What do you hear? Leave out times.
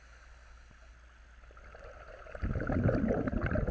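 Scuba regulator breathing heard underwater.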